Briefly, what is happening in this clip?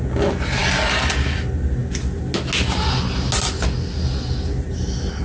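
Rotary cutter rolling through thin old cotton along an acrylic ruler on a cutting mat.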